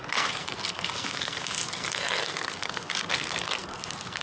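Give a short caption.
Thin plastic nursery pot being cut with scissors and torn away from a root-bound plant, the flexible plastic crackling and snapping in irregular sharp bursts. Compost rustles as the rootball is worked loose.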